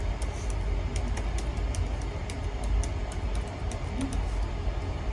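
Fanimation Aire Duo ceiling fan running, with a steady low rumble. A quick, irregular run of light clicks comes from about half a second in until near the end.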